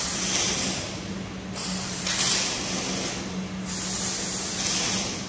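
Hissing of compressed air in three long surges of about two seconds each, over a steady low hum from the automatic spraying machine.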